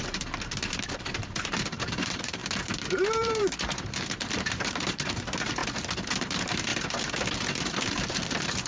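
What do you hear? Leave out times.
Hail pelting the roof and windshield of a Kia Sportage, heard from inside the cabin.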